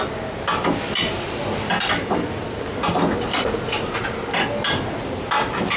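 Eating by hand from a plate: a scatter of small, sharp clicks and clinks, about a dozen, coming at uneven intervals, from fingers, bangles and plate together with chewing.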